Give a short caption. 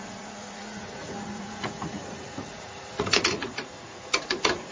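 A small mechanism runs over a steady background hum.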